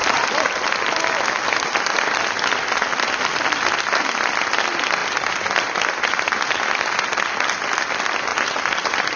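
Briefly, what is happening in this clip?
Audience applause, a dense and steady clapping.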